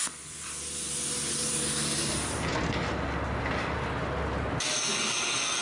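Loud, steady hiss of a metal-cutting torch that stops abruptly under half a second in. A quieter steady noise follows.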